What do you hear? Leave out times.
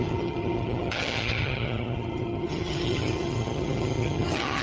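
Cloth rustling and rubbing against a handheld phone's microphone as a sleeve brushes it.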